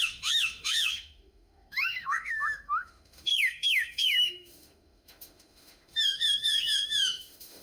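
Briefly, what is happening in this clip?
Indian ringneck parakeets squawking in quick runs of four to six shrill notes, run after run with short pauses between.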